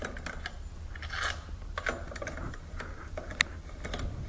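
Hand ratchet clicking in short, irregular runs as bolts that are already loose are backed out, with one sharper tick near the end.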